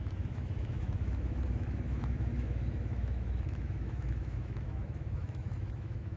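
Wind buffeting the microphone: a loud, low, gusting rumble that rises and falls.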